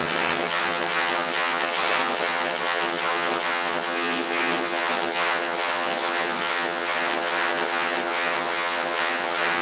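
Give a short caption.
Large audience applauding, the clapping falling into a steady rhythmic beat in unison.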